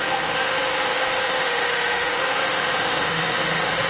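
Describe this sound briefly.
Motor and film mechanism of an 8mm film projector running, a steady mechanical whir with an even hum.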